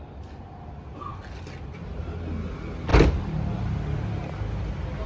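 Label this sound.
car door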